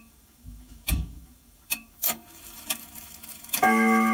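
Grandfather clock mechanism giving a few sharp, irregular clicks. About four seconds in, a hammer strikes the metal chime rods, and they ring on with several sustained tones as the chime begins.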